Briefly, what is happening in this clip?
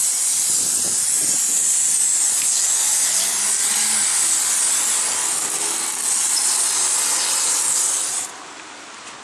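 Aerosol can of tire-whitening spray hissing in a long, steady spray.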